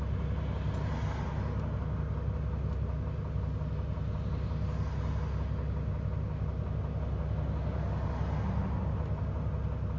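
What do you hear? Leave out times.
Isuzu Erga city bus's diesel engine idling steadily while the bus stands still, heard from inside the cabin. Other vehicles swell past outside several times.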